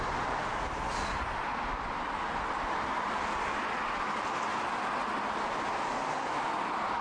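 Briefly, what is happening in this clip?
Tram running along its rails: a steady rolling noise that swells and eases a little.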